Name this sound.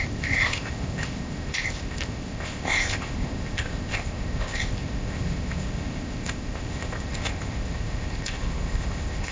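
spoon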